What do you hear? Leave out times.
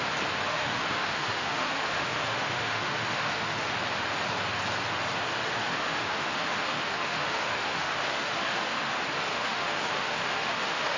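Heavy rain falling steadily onto a road covered in standing floodwater, the drops splashing into the water in an even, unbroken hiss.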